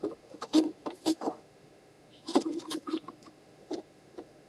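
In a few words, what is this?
clicking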